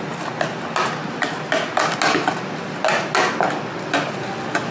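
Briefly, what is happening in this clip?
Metal wire whisk beating eggs with shredded cabbage in a plastic tub.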